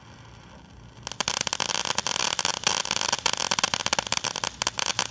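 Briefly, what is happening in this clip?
Consumer fireworks fountain (180°, P3112) burning.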